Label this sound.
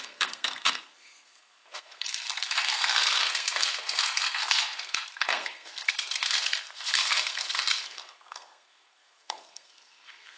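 gravel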